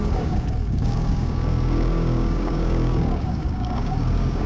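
Honda 8 hp twin-cylinder four-stroke outboard motor running steadily as it pushes the boat.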